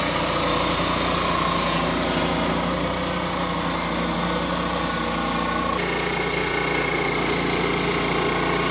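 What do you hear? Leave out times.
Portable Lucas circular-blade sawmill driven by a Kohler Command PRO engine.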